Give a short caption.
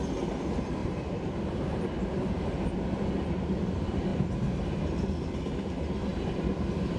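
Freight cars of a mixed manifest train (tank cars, boxcars, covered hoppers) rolling past close by. Steel wheels on the rails make a steady, loud rumble with a clickety-clack rhythm from the wheels passing over rail joints.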